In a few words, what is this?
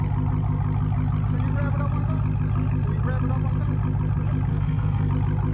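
car engine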